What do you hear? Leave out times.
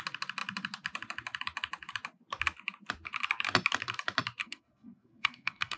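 Fast typing on an Epomaker TH80-X mechanical keyboard fitted with stock, unlubricated Gateron Pro Yellow linear switches.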